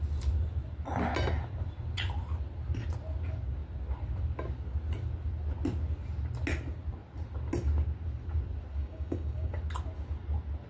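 Eating sounds: irregular sharp clicks of a metal fork and knife against a ceramic plate as food is cut and picked up, with chewing, over a steady low hum.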